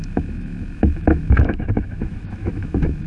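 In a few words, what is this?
kayak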